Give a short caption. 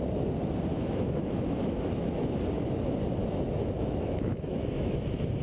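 Steady wind rushing over the microphone of a body-mounted camera during a fast speedriding descent on skis.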